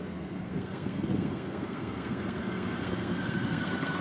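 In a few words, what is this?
construction machinery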